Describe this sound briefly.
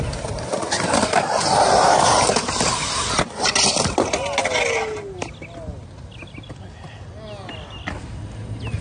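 Skateboard wheels rolling across a concrete bowl.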